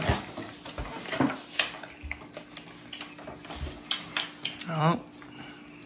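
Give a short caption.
Playing cards being handled, drawn and laid on a wooden table: scattered soft taps and clicks.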